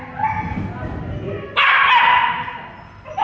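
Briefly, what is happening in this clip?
Small dog barking while it runs an agility course: a few sharp barks.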